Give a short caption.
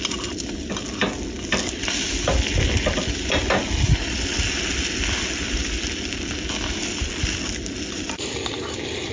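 Beaten egg sizzling in a hot aluminium hot-sandwich maker over a gas stove, with a spoon clicking and scraping against the metal pan as the egg is stirred.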